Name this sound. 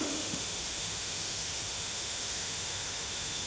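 labeling machine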